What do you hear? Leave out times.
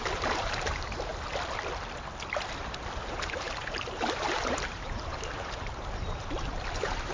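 Nature-sound ambience of running water.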